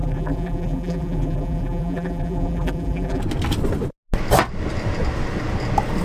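A steady low rumble with faint clicks, then a sharp knock of a heavy kitchen knife striking a coconut shell on a wooden cutting board, followed by a lighter tap.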